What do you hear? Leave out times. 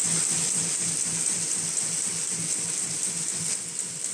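Paper bag making machine running: a steady hiss and hum of its rollers and paper feed.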